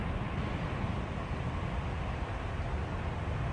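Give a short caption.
Aircraft engines running as a plane passes: a steady rumble with a faint whine that slowly falls in pitch.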